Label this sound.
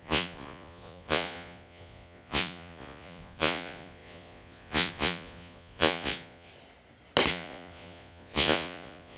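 fireworks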